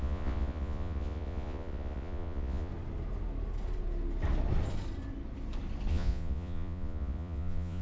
Bus, Public Transport, Transport, Common, Engine, Passengers, Newcastle, UK, Tyne Bridge, River Tyne, Geordies, Road, Travel